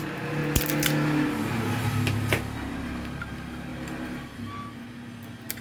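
A few short clicks and light scratching from a knife blade working at the paper tape on a fan motor's copper winding, over a low hum that swells in the first couple of seconds and then fades.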